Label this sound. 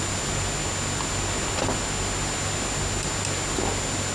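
computer mouse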